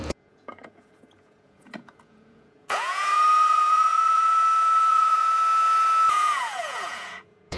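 High-speed countertop blender motor blending water spinach leaves with water: it starts suddenly about three seconds in and holds a steady high whine, then is switched off near the end and its pitch falls away as the motor spins down.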